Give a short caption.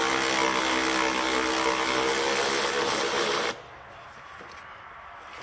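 Hercules cordless ratchet running steadily on a fan shroud bolt, its motor whining.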